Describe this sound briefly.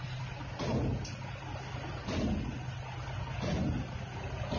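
Isuzu six-wheel dump truck's diesel engine running steadily while its raised tipper bed is lowered after dumping soil, with several brief knocks along the way.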